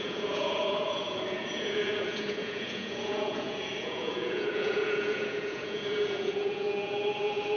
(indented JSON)
{
  "title": "Исаакиевская пл., Санкт-Петербург, Россия - Christmas in St. Isaacs Cathedral",
  "date": "2019-01-07 00:25:00",
  "description": "Christmas in St. Isaac's Cathedral",
  "latitude": "59.93",
  "longitude": "30.31",
  "altitude": "17",
  "timezone": "GMT+1"
}